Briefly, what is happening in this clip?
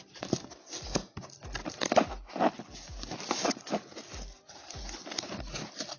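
Paper gift wrapping and its tape being peeled and torn off a small box, crinkling and tearing in many short, sharp rustles.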